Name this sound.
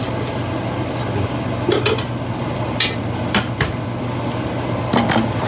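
kitchen utensils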